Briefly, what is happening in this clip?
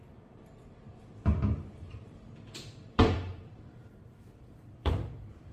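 Wooden kitchen cabinet doors being opened and shut by hand.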